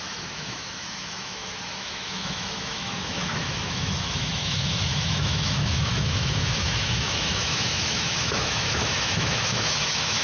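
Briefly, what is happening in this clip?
LB&SCR E4 class 0-6-2 tank steam locomotive working under steam, its exhaust beating in a regular chuff as it approaches.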